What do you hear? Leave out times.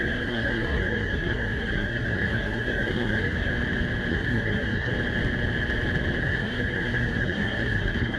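Moped's small two-stroke engine running steadily at riding speed, heard from an onboard camera with wind rush.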